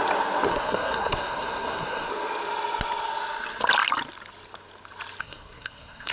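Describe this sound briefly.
Muffled underwater water rush with scattered clicks and knocks, heard through a camera held by a freediving snorkeler.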